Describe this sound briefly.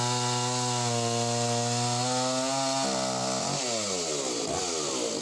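Husqvarna 285CD two-stroke chainsaw revved up and down repeatedly.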